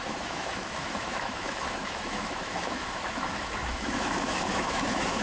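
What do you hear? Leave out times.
Water from an artesian spring flowing and splashing over rocks in a steady rush.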